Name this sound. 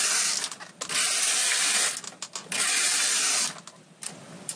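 knitting machine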